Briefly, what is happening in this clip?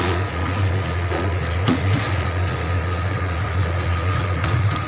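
Steady low machine hum, with a few faint clicks and knocks.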